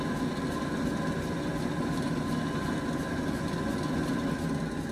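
Large drill press running steadily: a continuous motor and spindle hum with a faint regular ticking.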